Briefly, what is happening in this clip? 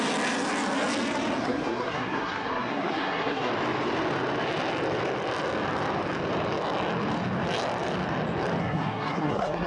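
F-22 Raptor's twin Pratt & Whitney F119 turbofans, loud and steady throughout.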